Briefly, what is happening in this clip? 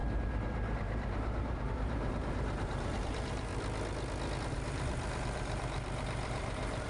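Scania 124G 360's 12-litre inline-six turbo diesel idling steadily, heard close up over the open engine bay.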